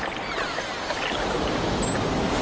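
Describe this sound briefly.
Sea waves breaking close to a seawall and washing over the promenade.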